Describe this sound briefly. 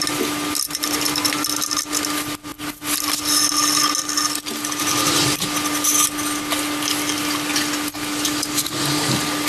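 Irregular small metallic clicks and clinks of bolts and hand tools being handled as a timing cover is bolted onto an LS V8 engine block.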